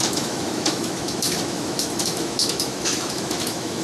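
Heavy rain falling: a steady hiss of rain with irregular sharp taps of individual drops striking close by.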